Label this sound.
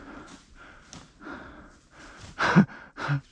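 breathing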